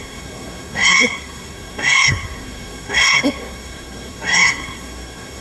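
Paradise shelducks calling: a series of six shrill, arching calls about a second apart, typical of the female's call, with the male's deeper honk sounding under a few of them.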